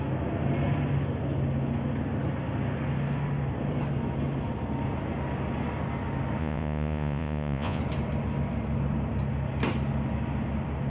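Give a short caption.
A heavy diesel vehicle engine running steadily close by, with several sharp cracks of gunfire.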